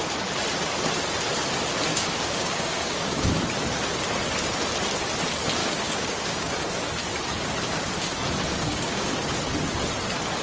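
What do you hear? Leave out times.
Steady heavy rain, an even dense hiss of drops falling on leaves and a wet road.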